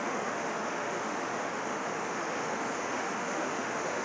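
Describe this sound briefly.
Heavy rain pouring down while floodwater rushes along the street: a steady, loud, unbroken hiss of falling rain and running water.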